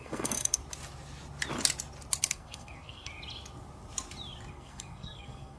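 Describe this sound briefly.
Socket ratchet clicking in short bursts, working on a carburetor-mounting stud that has backed out of the engine with its nut.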